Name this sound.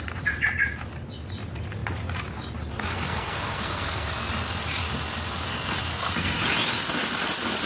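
motor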